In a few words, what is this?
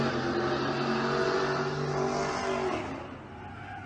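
car engine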